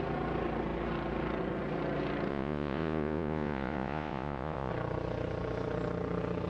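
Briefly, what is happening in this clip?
Bell 429 twin-turbine helicopter approaching and descending close overhead: steady turbine whine and rotor beat, its tones drifting in pitch as it comes nearer.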